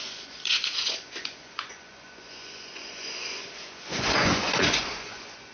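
A few crisp crunches of a bite into a raw apple near the start. About four seconds in comes a heavy thump with a rustle and a second knock as a person drops onto the floor.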